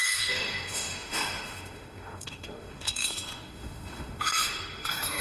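Small steel M10 bolts and washers clinking against each other as they are picked out of a fitting kit by hand: one sharp ringing clink just after the start, then several lighter clinks and some rustling.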